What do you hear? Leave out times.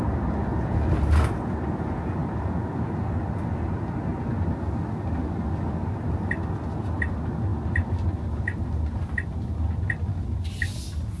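Tesla Model Y on the move: a steady low road and tyre rumble, with no engine note.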